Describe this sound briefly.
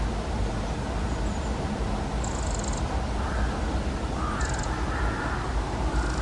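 Short, scattered high calls of a Eurasian wren, with lower, harsher calls in between, over a steady low rumble.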